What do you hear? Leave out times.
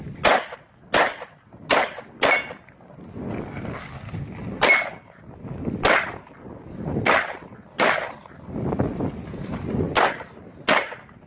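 Handgun shots fired at an IPSC practical shooting stage.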